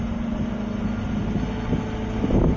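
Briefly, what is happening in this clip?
JCB Midi CX compact backhoe loader's diesel engine running at idle, its speed stepping up and down a few times.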